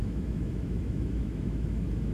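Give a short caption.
Steady low cabin roar of a Boeing 737-700 in flight, heard from a window seat over the wing.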